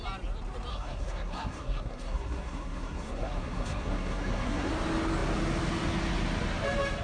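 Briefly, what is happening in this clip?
Outdoor roadside din: many people talking at once over a steady low rumble of traffic and bus engines, with short vehicle horn toots.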